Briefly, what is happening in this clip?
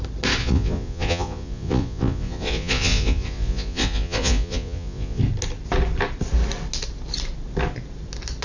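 Plastic LEGO parts being handled and pressed together on a baseplate: irregular sharp clicks and taps.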